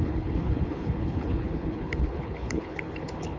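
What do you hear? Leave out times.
A cat licking a paste treat from a squeeze tube: small wet clicks of its tongue, irregular and quick, over a steady low rumble.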